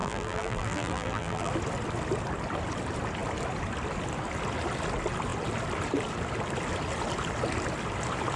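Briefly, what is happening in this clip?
Steady rushing of a river's current flowing close by.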